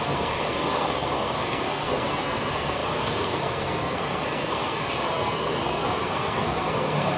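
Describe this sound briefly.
Heavy city street traffic, mostly motorbikes with some cars: a steady, unbroken mix of engines and tyre noise.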